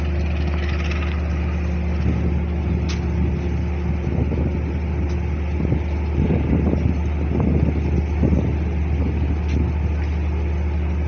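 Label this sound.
diesel engine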